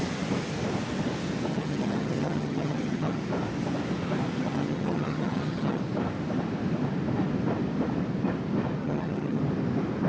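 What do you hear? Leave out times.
BR Standard Class 4 4-6-0 steam locomotive No. 75069 pulling out.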